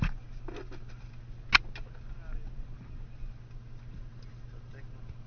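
The party boat's motor running with a steady low hum, under faint voices on deck. A few knocks sound right at the start and one sharp click about one and a half seconds in, as the fish and rod are handled.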